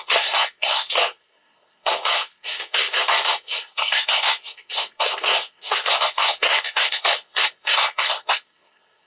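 Ratchet wrench clicking in quick strokes, several a second, with a short pause about a second in and a single sharp knock about five seconds in; it stops about eight seconds in.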